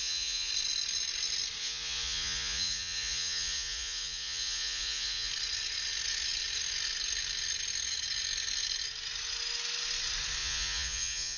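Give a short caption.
Angle grinder running under load, grinding steel off the ears of a rear brake caliper bracket, with a steady motor whine and the hiss of the disc on metal. The pitch and level dip briefly a few times as the disc is pressed in and eased off.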